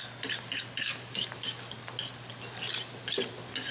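A metal fork scraping and clinking rapidly and irregularly against a de Buyer Mineral B carbon steel egg pan, stirring eggs as they start to set. A steady low hum runs underneath.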